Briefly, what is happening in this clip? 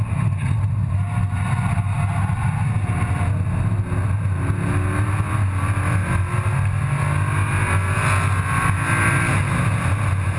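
Car engine and tyre noise heard from inside the cabin while lapping a racetrack: a steady low drone.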